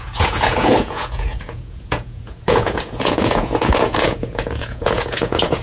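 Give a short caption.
Rustling and crinkling of small toy accessories being stuffed into a toy backpack's pocket, in short irregular scratches and rubs.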